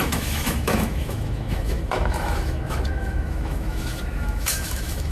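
Four sharp knocks, the loudest about one and a half seconds in, over a low steady rumble.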